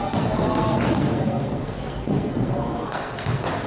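Basketball being dribbled on an indoor court, a run of bounces ringing in a large sports hall, with voices shouting over them.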